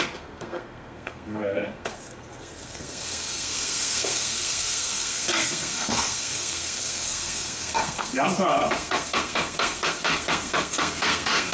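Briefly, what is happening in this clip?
Diced Spam sizzling as it fries in a hot frying pan.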